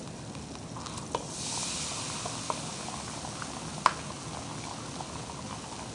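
Fanta orange fizzing as gelatin powder is stirred into it, with a plastic stirrer ticking against the glass measuring jug. The fizz swells about a second in and then dies back, and the loudest tick comes a little past the middle.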